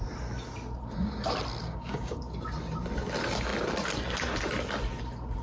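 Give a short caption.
Aquarium filter water trickling and dripping steadily over a low pump hum.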